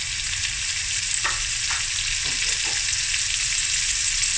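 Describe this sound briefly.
Pieces of boerewors sausage sizzling in hot olive oil and garlic-and-herb butter in a pan.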